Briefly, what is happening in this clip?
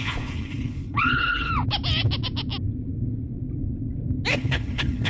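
Cackling, chittering monster calls in bursts.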